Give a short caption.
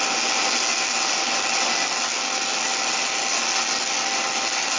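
Lincoln MIG-Pak 10 wire-feed welder's arc crackling and buzzing steadily while laying a long bead on a steel beam.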